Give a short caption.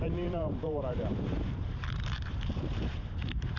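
Wind buffeting the camera microphone: a steady low rumble.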